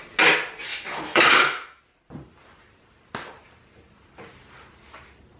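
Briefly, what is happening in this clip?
A plywood drawer on a rolling cabinet is pulled open and the wood scraps in it are rummaged through, knocking and scraping together.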